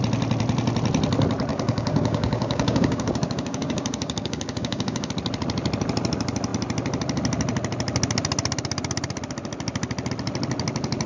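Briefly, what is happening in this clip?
Small wooden boat's engine running steadily under way, a fast, even pulsing.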